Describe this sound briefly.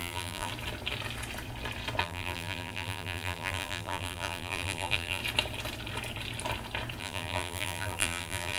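A serving spoon scraping and clinking against a pot of simmering mole sauce and a plate as chicken thighs in mole are ladled out, with faint bubbling and a low steady hum underneath.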